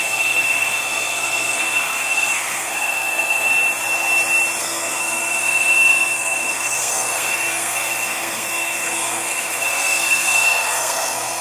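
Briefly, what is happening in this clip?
Handheld hair dryer running steadily, blowing wet acrylic paint across a canvas, with a thin high whine over the rush of air. Its level swells and falls several times.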